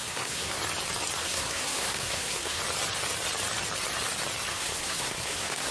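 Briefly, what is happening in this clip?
Steady rain falling on leaves and plastic mulch: an even hiss with now and then a sharper drop tick.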